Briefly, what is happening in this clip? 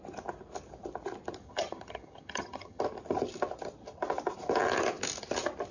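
Budgerigar playing with a plastic clothespin: irregular clicks, taps and scraping of the plastic against the desk.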